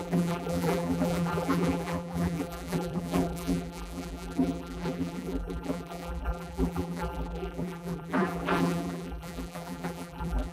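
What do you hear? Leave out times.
Rubbing and shuffling as the wet golden retriever is handled after her bath.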